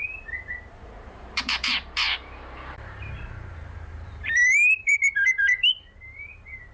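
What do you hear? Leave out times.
White-rumped shama singing.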